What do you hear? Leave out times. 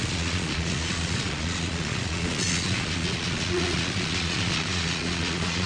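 Freight cars of a long mixed freight train rolling past: boxcars, covered hoppers and tank cars making a steady rumble of wheels on rail. A few sharp clanks stand out along the way.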